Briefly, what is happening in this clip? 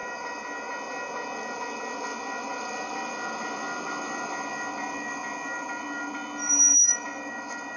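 Railroad crossing warning bell ringing steadily while the gates lower, at a crossing that the uploader says kept malfunctioning.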